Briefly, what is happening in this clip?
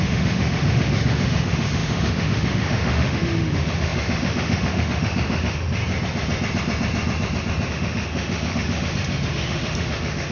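A steady low background rumble.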